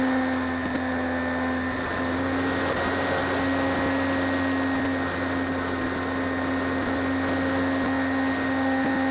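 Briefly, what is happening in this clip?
RC model airplane's motor and propeller running at a nearly steady throttle, a loud, even buzz with one strong held pitch, heard close up from a camera on the airframe with wind rumble on the microphone.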